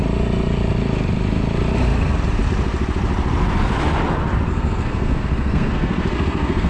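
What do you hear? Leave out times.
A 125cc motorcycle's engine running while riding, under heavy wind rumble on an action camera's microphone.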